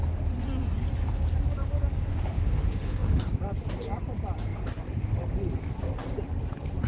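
A GMC SUV's engine running close by, a steady low rumble, with a crowd's voices murmuring in the background.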